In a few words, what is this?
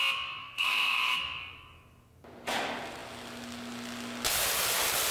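electric arc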